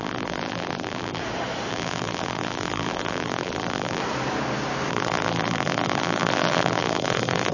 Vienna, Schwartzenbergplatz
Traffic noise of trucks, cars, police, bikes and trams.